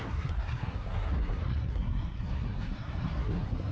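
Wind buffeting the camera's microphone: a loud, uneven low rumble that keeps on, on a windy day over choppy water.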